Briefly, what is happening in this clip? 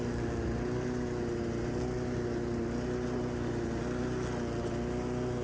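Homemade push mower powered by an 8.5 hp Briggs & Stratton pressure-washer engine, running steadily while cutting grass. Its note wavers slightly up and down in pitch.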